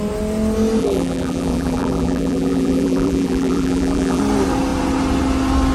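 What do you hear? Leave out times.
Lamborghini Huracán V10 accelerating hard at wide-open throttle, heard from inside the cabin. Its note climbs and drops back at each quick upshift through the gears, with wind and tyre noise underneath.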